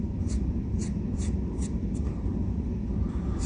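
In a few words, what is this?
pencil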